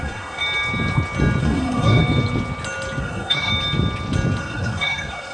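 Metal chimes ringing: several clear tones at different pitches, struck at irregular moments and left to ring on. Under them is an irregular low rumbling.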